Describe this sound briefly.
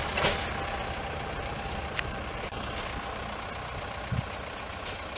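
Narrow-gauge electric multiple unit of the Tatra Electric Railway running on the track, its running noise fading steadily with a few sharp wheel clacks along the way.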